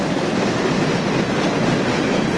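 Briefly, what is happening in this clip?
The cars of a long mixed freight train rolling past.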